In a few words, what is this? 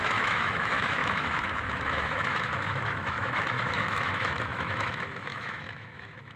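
toy train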